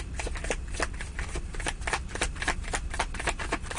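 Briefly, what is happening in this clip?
A tarot deck being shuffled by hand.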